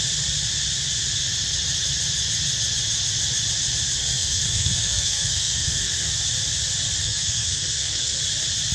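A steady, high-pitched chorus of insects buzzing without a break, over a steady low rumble.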